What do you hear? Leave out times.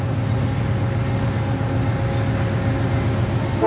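Approaching diesel locomotive: a low engine rumble grows louder.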